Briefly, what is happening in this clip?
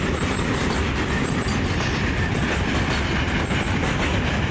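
Loaded BOXN open goods wagons rolling past at close range: a loud, steady rumble with the clickety-clack of wheels over the rail joints.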